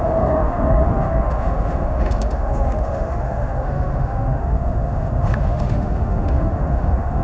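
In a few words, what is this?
jet airliner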